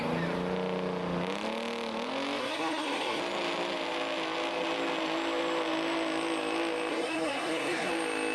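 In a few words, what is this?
diesel truck engine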